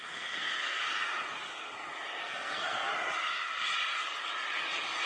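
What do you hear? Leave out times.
Twin turbine engines of a radio-controlled Airworld Me 262 jet at takeoff power, through the takeoff run and climb-out.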